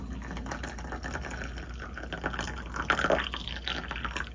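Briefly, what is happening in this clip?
Tea poured from a glass teapot into a ceramic cup.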